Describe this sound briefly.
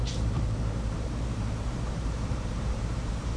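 Engine running steadily at a constant low hum.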